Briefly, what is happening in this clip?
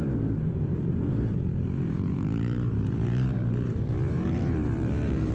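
Honda CRF110F pit bike's single-cylinder four-stroke engine under racing load, revving up and dropping back again and again.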